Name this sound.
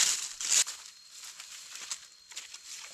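dry leaves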